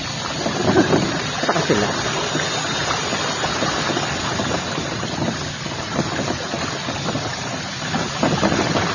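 Wheels of a sidecar rolling through shallow floodwater, a steady splashing and swishing of water thrown up by the tyres.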